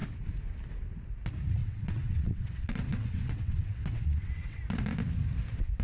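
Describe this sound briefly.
Daytime aerial fireworks shells bursting into smoke: a dense, irregular barrage of sharp bangs over a continuous low rumble.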